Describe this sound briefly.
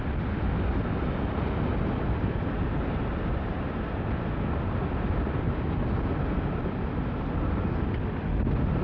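Wind rushing over a microphone on a hang glider in flight: a steady, loud, deep rush of air, with a faint steady high tone under it.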